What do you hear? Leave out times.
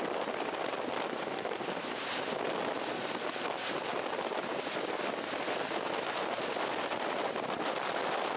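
Wind buffeting the microphone over the rush of choppy water and spray, steady throughout.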